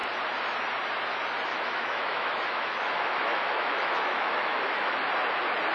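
Steady static hiss from a CB radio receiver on channel 28 (27.285 MHz), with no station's voice coming through between transmissions.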